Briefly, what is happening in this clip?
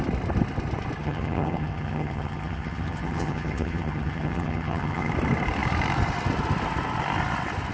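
VST Shakti MT 180D compact tractor's diesel engine running steadily at low speed while its rear hydraulic fork lifts a heap of straw.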